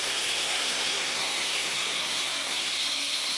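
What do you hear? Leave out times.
Steady high hiss of a waterfall's rushing water, even and unchanging throughout.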